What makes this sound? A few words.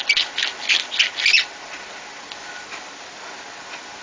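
case trimmer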